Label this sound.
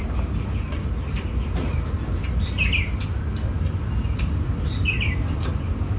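bird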